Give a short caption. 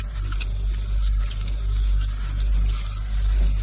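Fingertips and nails tapping and scratching on two opened aluminium drink cans close to the microphone.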